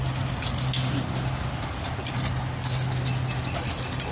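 Dogs playing on wood-chip mulch: scattered light clicks and jingles from paws and collar tags, over a steady low hum.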